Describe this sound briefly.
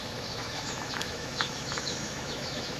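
Fighting bulls eating hay at a metal feeder, with scattered soft crunches and knocks and short high chirps from small birds.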